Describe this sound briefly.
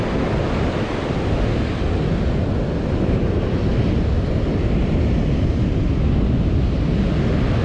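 Small surf breaking and washing up a sandy beach in a steady wash of noise, with wind buffeting the microphone.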